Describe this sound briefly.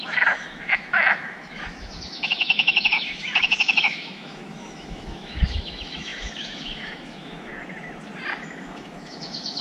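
Outdoor animal calls.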